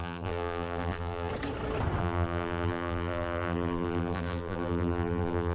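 Eicher truck's reversing alarm beeping over the diesel engine, stopping about half a second in. After that the engine runs steadily, heard from inside the cab, with a few sharp clicks.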